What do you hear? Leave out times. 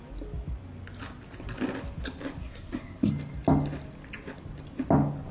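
Close-miked chewing and crunching of crispy fried chicken.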